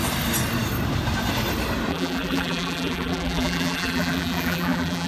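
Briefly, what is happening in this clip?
Intermodal freight cars of a Florida East Coast train rolling past at speed. Their wheels make a steady rumble on the rails, with rapid clicking over the rail joints.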